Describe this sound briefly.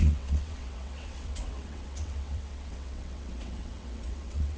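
Computer keyboard keys tapped in scattered single strokes and short runs with pauses between, over a steady low hum.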